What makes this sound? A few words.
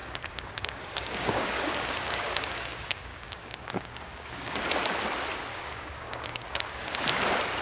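campfire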